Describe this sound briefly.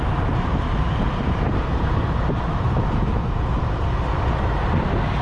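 Steady wind and road noise from a moving motorcycle: air rushing over the microphone with the low rumble of traffic around it.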